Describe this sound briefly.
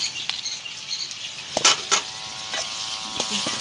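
Chopped onions and tomatoes sizzling as they fry in a metal pan over a wood fire. A steel spoon stirs and scrapes against the pan, making frequent sharp clicks over a steady hiss.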